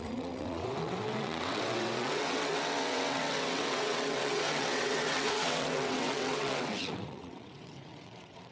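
Small-tire drag car, a first-generation Chevrolet Camaro, doing a burnout. The engine revs up over about two seconds, holds at high revs with the rear tires spinning for about four seconds, then drops off sharply about seven seconds in.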